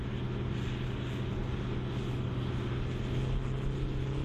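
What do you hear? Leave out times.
Big farm tractor engines running steadily under load while pulling plows.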